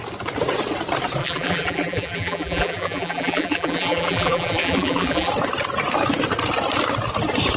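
Mountain bike rolling over a rough dirt lane: faint, irregular ticking and rattling from the knobby tyres and the bike's parts, with one sharper click about five seconds in.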